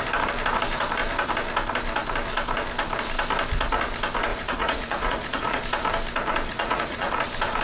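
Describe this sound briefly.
Bing live-steam toy engine (vertical boiler and horizontal mill engine, about 1909) running fast: a steady hiss of steam with a rapid, even mechanical clatter, which the owner puts down to a noisy drive on the governor.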